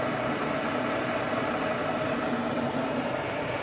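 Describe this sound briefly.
Metal lathe running with the workpiece spinning in the chuck while a grooving tool is fed in by the cross slide to cut a groove down to 30 mm diameter: a steady mechanical hum.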